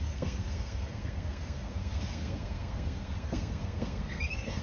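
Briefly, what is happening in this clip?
Freight train cars rolling past: a steady low rumble of steel wheels on rail.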